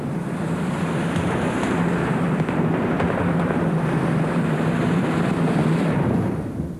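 Twin Allison V12 aircraft engines of a modified pulling tractor running hard under sled load, a steady low drone with popping and spitting. The engines drop away about six seconds in: not quite enough power for a good run.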